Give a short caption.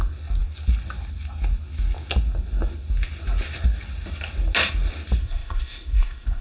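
Light scattered clicks and taps of plastic mixing cups and tools being handled while pigmented resin is poured.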